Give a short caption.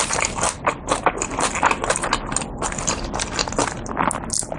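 Close-miked eating of a crispy fried shrimp dumpling.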